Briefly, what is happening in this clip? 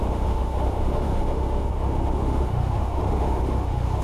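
Royal Enfield Himalayan's 411 cc single-cylinder engine running steadily while the bike rides a dirt and gravel trail.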